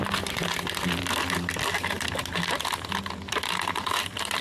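A thin plastic water bottle crinkling as ice chunks are shaken out of it into a tray of çiğ köfte mixture, with a dense run of crackles and clicks.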